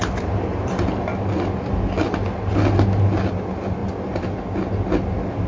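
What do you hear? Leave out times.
Kerupuk (fried cracker) being bitten and chewed up close.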